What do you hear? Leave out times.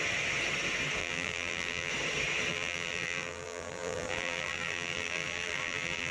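Vapor honing cabinet blasting a carburetor with water and glass-bead slurry.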